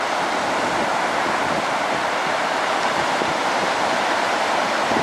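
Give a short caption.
Surf breaking and washing up a sandy beach.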